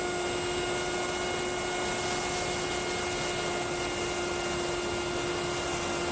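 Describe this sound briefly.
The F80 2500 kV brushless motor and HQ 6×4.5 two-blade propeller of a small FPV flying wing in flight, giving a steady high whine at near-constant throttle.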